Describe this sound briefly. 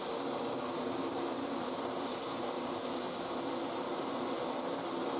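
Mirable shower head spraying a steady stream of fine jets onto a bathtub, a continuous even hiss with no change in strength.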